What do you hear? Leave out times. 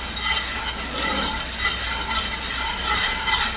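Wire whisk scraping and clicking against a frying pan in quick strokes as butter and flour are whisked into a roux, with the roux sizzling in the pan as the flour cooks in the butter.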